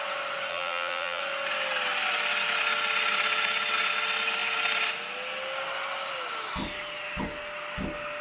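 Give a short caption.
Domino loose-tenon joiner cutting mortises in window-frame stock.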